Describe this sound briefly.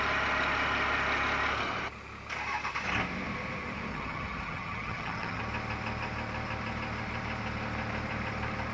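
Service truck's engine running steadily, with several short whining bursts from the truck's crane as it lifts a heavy diesel engine.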